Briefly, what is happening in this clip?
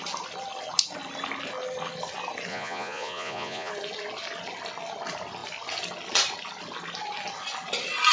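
A wooden spatula scrapes and knocks against a metal pot as a chicken curry is stirred, over the steady hiss of the simmering pan. The knocks come at irregular intervals.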